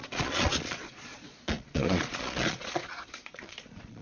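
Parcel packaging being handled and opened: intermittent rustling and crinkling with several sharp knocks, the loudest about two seconds in.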